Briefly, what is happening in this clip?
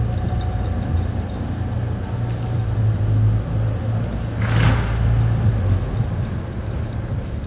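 Horse loping on arena dirt.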